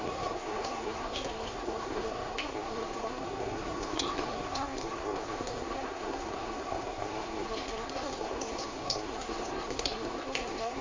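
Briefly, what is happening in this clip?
Battered green-chilli bajjis deep-frying in hot oil in their first fry: a steady bubbling sizzle with scattered small pops and crackles.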